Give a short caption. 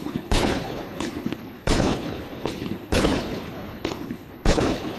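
A fireworks battery fires aerial shells in sequence, each one a sharp bang with a short crackling, fading tail.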